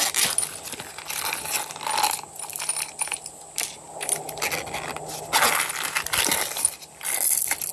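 Close handling noises from small silicone bear-shaped zipper cases and plastic beads: irregular clicks, scrapes and crinkles, with louder clicks and rattles in the second half.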